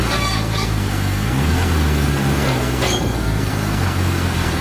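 Heavy diesel truck engine labouring under load while towing a container trailer up a steep grade. Its pitch climbs about one and a half seconds in, with a few short high-pitched squeaks near the start and about three seconds in.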